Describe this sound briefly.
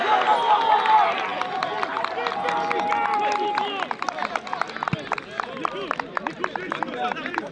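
Footballers yelling and cheering together just after a goal.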